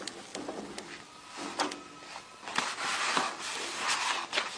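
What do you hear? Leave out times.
Plastic lamination film rustling and crinkling as it is pulled by hand over the metal guide rod of a cold laminator, with irregular light knocks and clicks from the handling.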